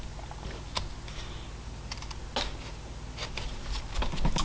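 Whittling knife paring small chips off a basswood figure: a few sharp clicks spread apart as the blade snaps through the wood, with a slightly longer slicing cut near the end.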